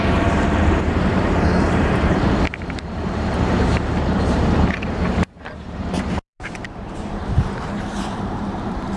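Two diesel-electric road-switcher locomotives, a GP38-3 and a GP40, running with a steady low engine rumble as they move slowly along a yard track. The sound drops out abruptly a few times and goes silent for a moment about two-thirds of the way in. After that it is quieter and steadier.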